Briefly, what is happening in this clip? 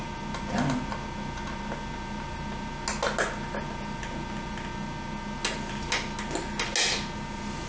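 Scattered small clicks and taps of a hand tool on metal parts as the set screw on a pinball flipper pawl is tightened.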